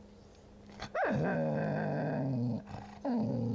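Small dog growling in long, drawn-out grumbles, her annoyed 'talking': one starting about a second in that drops in pitch and holds, and a second starting near the end.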